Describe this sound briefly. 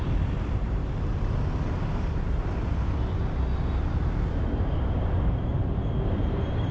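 Road traffic: a steady low rumble of engines and tyres.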